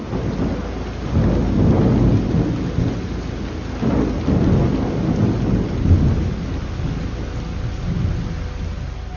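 Heavy rain falling steadily with thunder rumbling. The deep rumble swells twice, about one and a half seconds in and again around four and a half to five and a half seconds in.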